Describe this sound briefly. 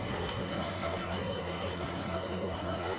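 Class 66 diesel locomotive idling: the steady low throb of its two-stroke EMD V12 engine, with a thin steady high whine over it.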